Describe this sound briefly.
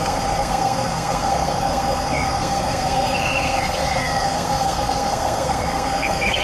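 Forest ambience: a steady drone of insects, with short bird chirps and whistles scattered throughout.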